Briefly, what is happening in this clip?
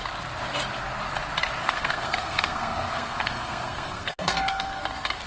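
Food sizzling as it fries in a pan, stirred with a metal utensil that clicks and scrapes against the pan.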